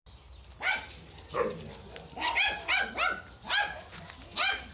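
A dog barking: about seven short barks, several in quick succession around the middle.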